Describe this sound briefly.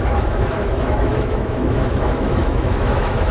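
Tatra T3SU tram running along the track: a steady low rumble of wheels on rails and running gear, with a faint steady hum.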